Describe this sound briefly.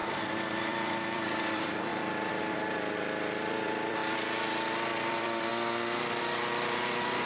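Buran snowmobile's two-stroke engine running steadily under way.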